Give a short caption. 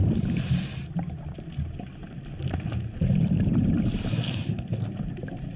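A diver's breathing heard underwater.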